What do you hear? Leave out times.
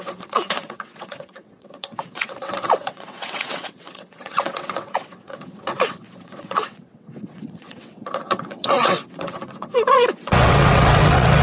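Scattered clicks, knocks and rustles of hands working plastic PEX tubing and tools.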